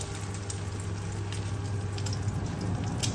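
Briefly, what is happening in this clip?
An egg frying in oil in a Lodge cast iron mini wok.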